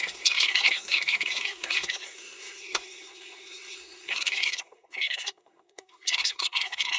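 High-pitched, squeaky chatter from sped-up time-lapse audio, most likely voices played back fast, over a steady hum. It cuts out abruptly a few times near the middle and once near the end.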